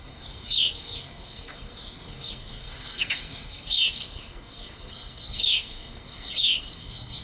Soundscapes > Urban
Subject : Ambience in Gergueil. Date YMD : 2025 04 27 15h40 Location : Gergueil France. Hardware : Zoom H5 stock XY capsule. Weather : Processing : Trimmed and Normalized in Audacity.